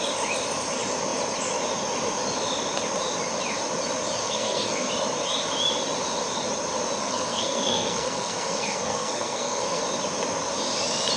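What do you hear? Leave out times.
Steady high-pitched insect drone, with scattered short bird chirps over it.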